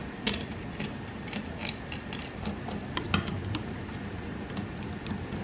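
Scattered light metallic clicks and ticks as a rebuilt Weber 32/36 carburetor is handled and turned over by hand, its linkage and loose fittings knocking lightly.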